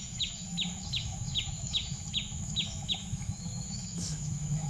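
A bird calling over and over in short falling chirps, about two and a half a second, stopping a little after three seconds in. Under it runs a steady low rumble from the moving electric wheelchair, and a single click comes near the end.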